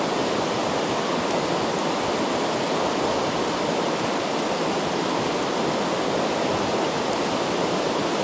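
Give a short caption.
Steady rush of a mountain river flowing over stones.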